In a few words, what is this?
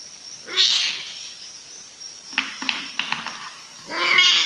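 kitten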